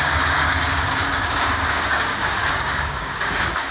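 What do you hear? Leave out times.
Passing road traffic.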